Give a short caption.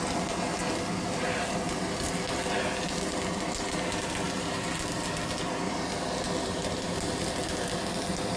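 Handheld butane torch burning with a steady hiss, lit with a sharp click as it starts. The flame is played over skewered shrimp on a hot griddle to brown them.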